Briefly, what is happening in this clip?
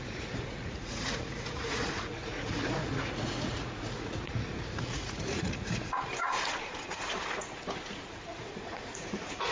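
Mostly quiet.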